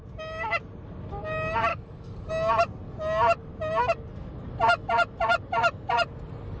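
Handheld goose call blown in a string of short honks that break up in pitch, then a quicker run of about six near the end, imitating geese. Steady road rumble inside a moving car's cabin underneath.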